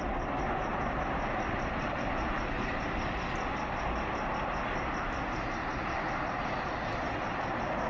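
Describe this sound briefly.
A cricket chirping in a steady, evenly repeated high pulse, over a constant low background hum.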